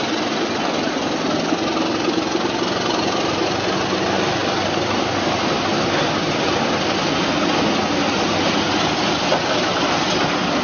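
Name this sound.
diesel locomotive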